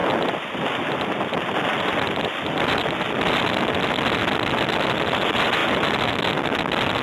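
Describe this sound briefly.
Violent thunderstorm wind with driving rain buffeting a security camera's microphone: a loud, unbroken rushing noise that surges with the gusts.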